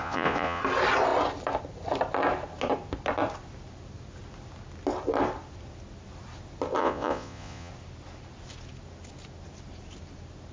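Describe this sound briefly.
Small magnetic balls being handled and set onto a model.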